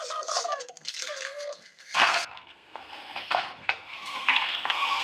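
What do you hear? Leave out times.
A small child babbling and squealing, with plastic toy blocks and a toy tractor knocking and rattling on the floor.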